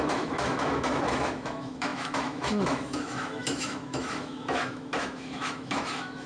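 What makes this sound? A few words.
spoon in pan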